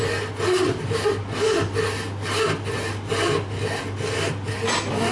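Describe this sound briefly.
Hand sawing with a traditional Chinese wooden frame saw.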